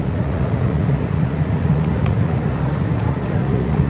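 Steady low background rumble, even throughout, with a few faint ticks.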